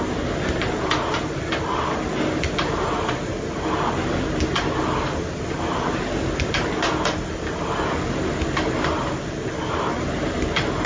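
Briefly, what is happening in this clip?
Air rowing machine worked hard: the fan flywheel whooshes in an even rhythm of surges with each stroke, with sharp clicks from the machine among them.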